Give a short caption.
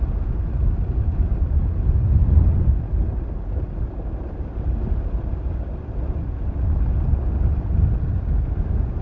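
A car driving, with a steady low rumble of engine and road noise.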